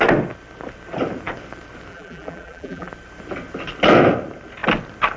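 Footsteps knocking on a wooden floor, with a wooden door shut about three and a half seconds in, the loudest sound here. A few quicker steps follow near the end.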